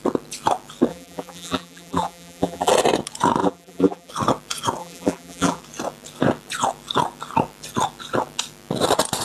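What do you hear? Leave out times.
Close-up crunching and chewing of a block of packed crushed ice.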